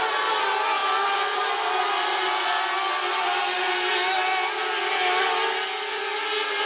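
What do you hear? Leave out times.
A pack of mini late model dirt-track race cars running at racing speed: several engines at once, their pitch wavering up and down as the cars go around the oval.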